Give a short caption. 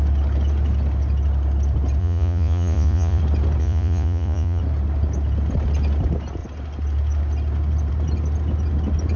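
Willys Jeep engine running in a steady low drone as it drives along a gravel dirt track.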